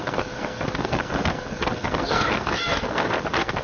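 Motorboat running at speed under tow, its engine, rushing wake water and wind buffeting the microphone blending into a loud, steady noise. About two seconds in, a person's voice gives two short calls that rise and fall in pitch.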